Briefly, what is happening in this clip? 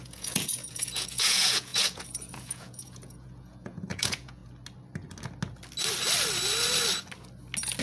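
A duplex receptacle being pushed into a metal electrical box and mounted.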